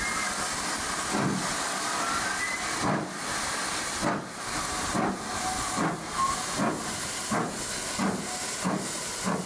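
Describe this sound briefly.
Steam locomotive 9351, a GWR 2-6-0, starting its train.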